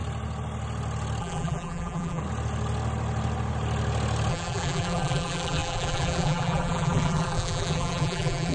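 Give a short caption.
Farm tractor's diesel engine running steadily as it pulls a double-blade rotavator through tilled soil.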